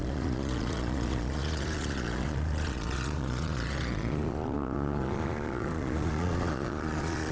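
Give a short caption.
ATV engine revving up and down as the quad is ridden through snow.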